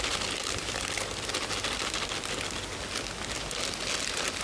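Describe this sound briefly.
Plastic zip-lock bag crinkling as flour is shaken out of it into a stainless steel bowl, a faint continuous rustle with fine ticks.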